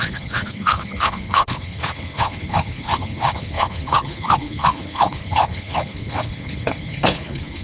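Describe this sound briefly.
Crickets chirping in a steady high trill throughout, with a cleaver working a fish on a wooden chopping block.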